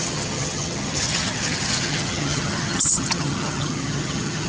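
Steady low outdoor rumble, with a brief sharp crackle about three seconds in.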